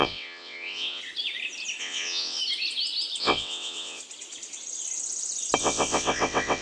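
Many birds chirping and singing. Two sharp knocks, about a quarter second and three and a half seconds in, as small bricks are set down on a board. Near the end, a fast, even clicking starts at about ten clicks a second.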